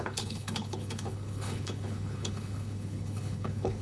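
Small metallic clicks and taps as a nut and wire connectors are worked by hand onto a mower battery's terminal screw, with a screwdriver held in the screw head. A steady low hum runs underneath.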